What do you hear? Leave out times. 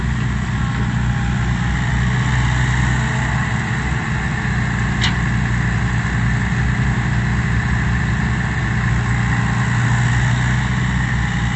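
Diesel engine of a Komatsu crawler excavator running steadily while it digs and loads soil into a dump truck, with a few faint knocks along the way.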